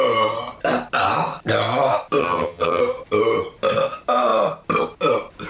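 A woman belching loudly over and over: about a dozen separate burps in quick succession, each a short pitched belch that bends as it goes.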